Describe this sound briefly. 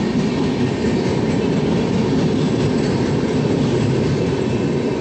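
Passenger coaches of an Indian Railways express train rolling past close by: a steady, loud rumble of steel wheels on rail with scattered clicks from the wheels.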